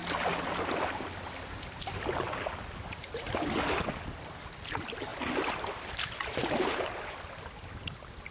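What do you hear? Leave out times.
Kayak paddle strokes splashing and river water rushing through a riffle.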